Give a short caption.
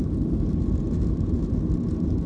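Cabin noise of a Boeing 737-700 taxiing, its CFM56 engines running steadily at low power: a constant low rumble with a steady thin whine over it.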